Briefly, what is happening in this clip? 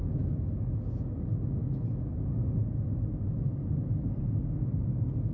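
Steady low road and engine rumble inside the cabin of a moving Honda Element, with a few faint clicks scattered through.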